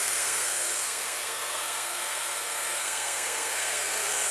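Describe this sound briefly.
DeWalt D28730 14-inch abrasive chop saw.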